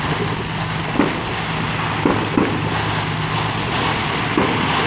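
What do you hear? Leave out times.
Consumer fireworks going off.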